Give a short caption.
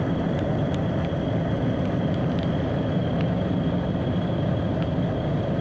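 Steady road and wind noise of a car driving at highway speed, with a thin high whine running over it.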